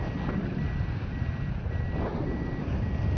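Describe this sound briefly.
Wind rushing over the microphone of a paraglider in flight.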